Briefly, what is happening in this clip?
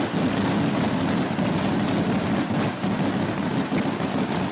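Massed voladores (stick rockets) fired in rapid succession from launch racks.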